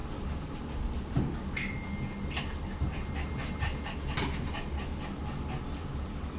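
A young puppy's soft panting and sniffing as it moves about on a grooming table. A few light clicks sound, the sharpest about two and four seconds in.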